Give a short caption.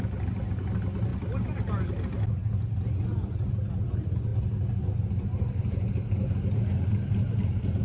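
Car engines running with a steady low rumble amid crowd chatter, across several cuts between clips.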